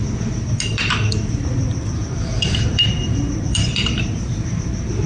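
Metal spoon clinking against a small ceramic cup of sugar syrup in three short clusters of taps, each with a brief ring, as syrup is spooned out onto a sponge cake.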